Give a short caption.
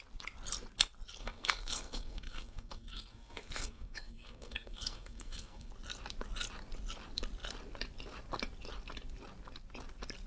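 Close-miked chewing and biting of da la pian, Chinese spicy wheat-gluten sheets: a dense, irregular run of small clicks and crunches that goes on throughout.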